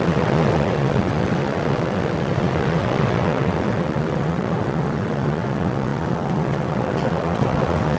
Marks Tey, Colchester, Essex, UK - Wind and Traffic
Recorded around 2am on a bridge over railway tracks. Stereo recording, best listened with headphones.